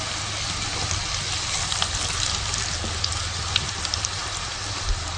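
Crushed garlic and bay leaves sizzling in hot oil for a tempering, a steady hiss with scattered small pops and crackles.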